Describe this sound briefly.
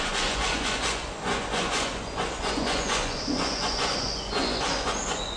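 A wide flat paintbrush dabbing and scrubbing against stretched canvas in quick rhythmic strokes.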